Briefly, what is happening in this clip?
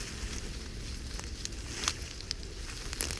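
Dry grass stems and bushes rustling and crackling as someone pushes through tall vegetation on foot, with irregular sharp snaps throughout.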